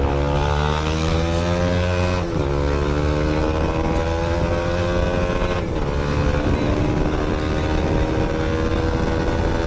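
Bajaj Pulsar NS200's single-cylinder engine pulled hard under full acceleration, its pitch rising through the gears with two quick upshifts, about two and five and a half seconds in, then holding a high, steady note at around 100 km/h.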